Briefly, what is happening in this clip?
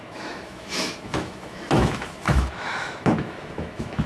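A few short knocks.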